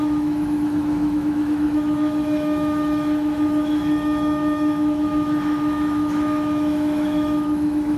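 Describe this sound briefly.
CNC wood router's spindle running with a steady, unbroken whine as its bit routes grooves into a fibreboard panel.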